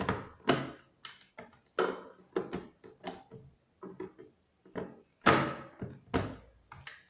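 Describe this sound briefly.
Hard plastic knocking and scraping as the monitor's plastic stand neck is pushed and wiggled into the mounting slot on the back of the monitor to catch its locking notch: a run of separate knocks.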